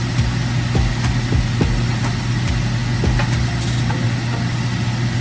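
Shrimp sizzling in a frying pan on an electric stove, with a spatula scraping and tapping the pan several times over a steady low hum.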